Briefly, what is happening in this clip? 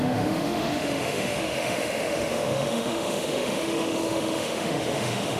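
Lifted mud trucks' engines revving hard, the pitch rising and falling again and again, as they plow through a mud pit, with mud and water churning under the tyres.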